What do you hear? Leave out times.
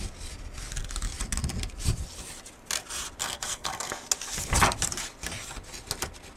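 Small craft scissors snipping through printer paper in short, irregular cuts around a printed flower, with the paper sheet rustling and a few soft bumps as it is handled.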